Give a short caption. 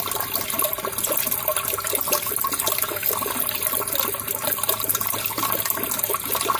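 A stream of water from a pipe pouring steadily into a fish tub, splashing and bubbling at the surface, over a low steady hum.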